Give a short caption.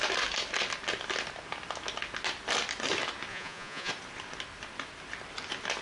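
MRE food packet crinkling and crackling as it is handled and torn open by hand. The crackles come irregularly.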